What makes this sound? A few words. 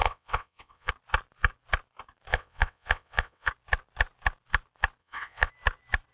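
typewriter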